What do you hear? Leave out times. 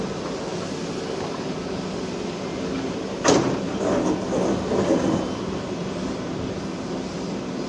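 Large hydraulic excavator working in hard rock: its diesel engine runs steadily.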